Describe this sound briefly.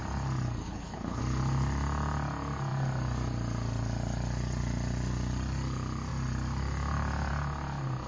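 Yamaha Rhino 660 side-by-side's single-cylinder engine, fitted with an open cone air filter, running as it is driven along a muddy trail, its pitch stepping up and down as the throttle changes.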